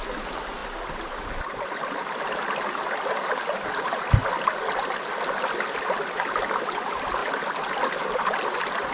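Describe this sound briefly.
Flowing creek water rushing steadily over rocks.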